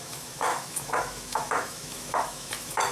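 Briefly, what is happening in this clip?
Hands kneading soft, olive-oiled wheat dough in a glass bowl: short slaps and squelches of the dough, with knocks of dough and hand against the glass.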